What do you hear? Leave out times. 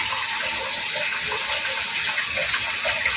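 Coconut milk simmering around tilapia and eggplant in a pot.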